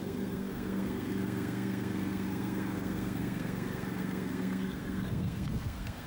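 A motor running steadily, a low hum that fades out about four and a half seconds in, followed by irregular low rumbling.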